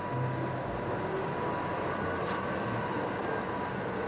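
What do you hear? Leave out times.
Diesel engines of MAN concrete mixer trucks running as they drive slowly along a street, a steady mechanical drone of engine and traffic noise with a thin steady high tone through it.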